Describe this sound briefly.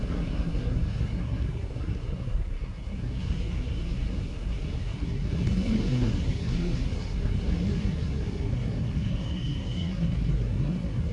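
Clicks and light clatter of plastic RC toy tank parts being handled and taken apart: the hull with its road wheels and the track.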